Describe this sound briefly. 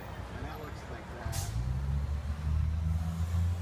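Street traffic noise.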